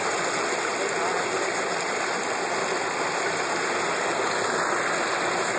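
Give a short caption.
Shallow river water rushing over stones in a riffle.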